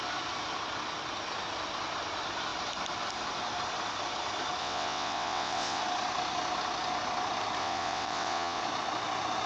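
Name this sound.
locomotive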